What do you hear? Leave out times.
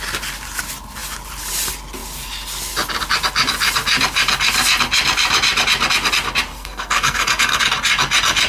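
Scratching the coating off a $50 scratch-off lottery ticket.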